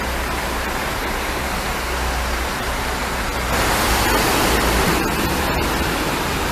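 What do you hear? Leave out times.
Steady noisy rumble of diesel coach engines idling close by, with a low hum underneath.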